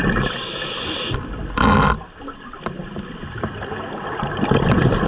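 A scuba diver breathing through a regulator underwater. There is a hiss of inhaled air through the demand valve about half a second in, then a long, low rumble of exhaled bubbles that grows louder toward the end.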